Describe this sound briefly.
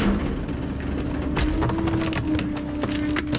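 Bulk-waste garbage truck's hydraulic compactor crushing bulky items: wood cracking and splintering over a steady whine from the hydraulics.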